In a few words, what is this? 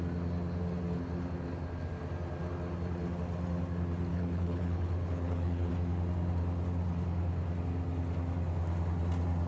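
tractor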